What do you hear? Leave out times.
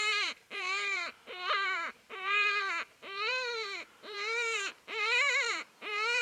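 Cottontail rabbit distress cries blown on a mouth diaphragm predator call to bring in coyotes.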